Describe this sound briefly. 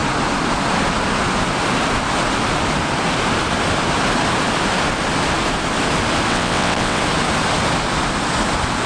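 Ocean surf breaking on a sandy shore: a steady, continuous rush of waves.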